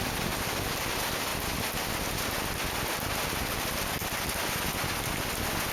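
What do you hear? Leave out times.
Steady hiss of a hailstorm pelting the ground, with a few sharp ticks of single stones striking.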